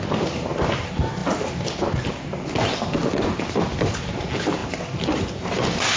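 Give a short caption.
Kicks and gloved punches landing in a sparring bout: a series of sharp slaps and thuds at irregular intervals, several of them loud, over the scuff of bare feet on the cage mat. Voices call out in the background.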